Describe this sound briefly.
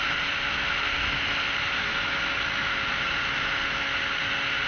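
Lynx Adventure LX 600 ACE snowmobile, with its four-stroke twin-cylinder Rotax engine, running at a steady cruising speed, its pitch holding level, under a steady hiss of track and wind noise.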